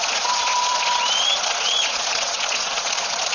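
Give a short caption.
A concert audience applauding steadily, with several long shrill whistles over the clapping.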